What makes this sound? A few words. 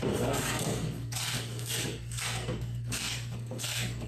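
velcro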